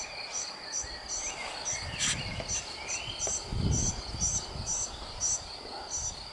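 High, rhythmic insect chirping, short double chirps repeating about twice a second over a steady high hum, with a brief low rumble near the middle.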